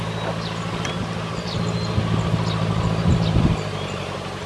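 Engine of a small farm truck running steadily as it hauls a heavy load of rice sacks, with a few louder knocks a little past three seconds in.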